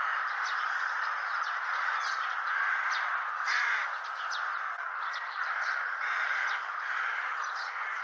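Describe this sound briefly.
A flock of rooks cawing together, many harsh calls overlapping in an unbroken chorus, with short higher calls scattered above it.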